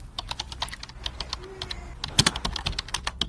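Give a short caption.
Computer keyboard typing.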